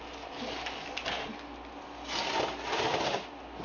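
Cardboard boxes scraping and rustling against each other as one is slid and lifted off a stacked pallet, loudest for about a second past the middle.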